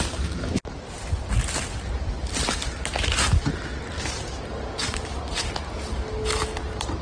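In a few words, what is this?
footsteps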